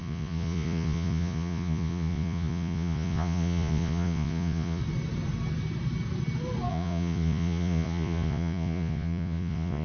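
Heavy diesel engine running steadily with a low rumble, from the grab machine working its scrap claw just above.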